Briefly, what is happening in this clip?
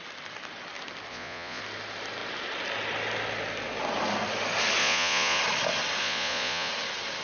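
Road traffic passing on a wet road: tyre hiss from several cars swelling and fading one after another.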